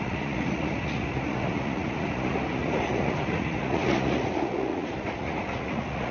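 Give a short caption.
Electric commuter train (KRL) heard from inside the carriage as it runs and gathers speed after leaving a station. Wheels run steadily on the rails under a faint rising motor whine.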